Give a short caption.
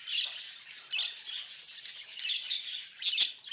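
Budgerigars chattering and warbling: a fast, continuous stream of chirps and squawks.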